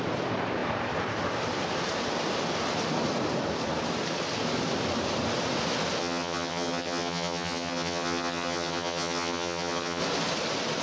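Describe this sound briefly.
Torrential thunderstorm downpour: heavy rain pouring steadily.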